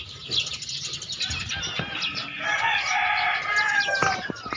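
A rooster crows once, starting about two and a half seconds in and lasting about a second and a half. Small birds chirp around it.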